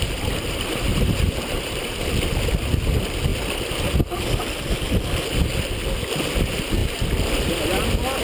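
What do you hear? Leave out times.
Steady rush of water and spray along the hull of a Merit 25 sailboat heeled over and sailing upwind, with wind buffeting the microphone as a heavy low rumble.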